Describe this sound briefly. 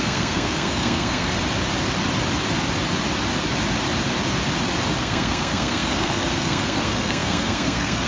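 Waterfall: falling water making a steady, unbroken rushing noise that holds the same level throughout.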